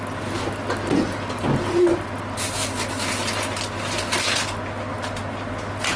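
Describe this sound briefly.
Wooden chopsticks stirring and breaking up ground pork in a frying pan, clicking and scraping against the pan in irregular bursts, with a few sharper knocks on the pan. A steady low hum runs underneath.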